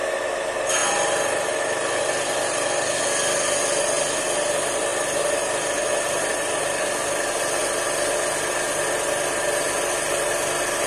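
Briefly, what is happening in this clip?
Electric motor spinning an abrasive disc, running steadily as it grinds cured filler putty off steel guide rails.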